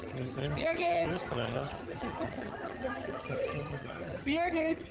hallein, strautbrausswerfen
simone und david und alle
Hallein, Austria, 18 July